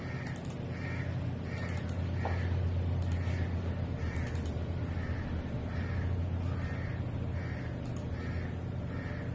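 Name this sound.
crow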